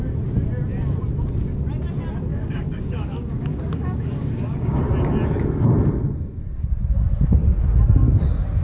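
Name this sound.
wind noise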